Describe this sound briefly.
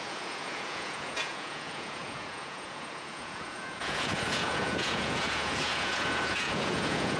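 Jet aircraft noise at an airport apron.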